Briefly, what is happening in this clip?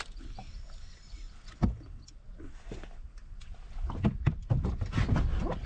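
Knocks and thumps of a rod and gear being handled in a small boat while a fish is played, over a steady low rumble.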